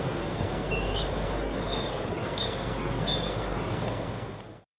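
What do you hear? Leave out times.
Outdoor street ambience.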